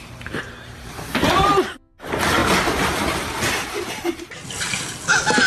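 Water splashing and gushing as a person lands in an inflatable kiddie pool and its sides give way, spilling the water out. A person yells about one and a half seconds in, just before the splash, and a voice shouts near the end.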